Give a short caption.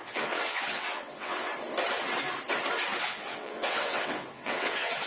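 Can crusher built on a DR flywheel rack-and-pinion log splitter working through a hopper load of cans.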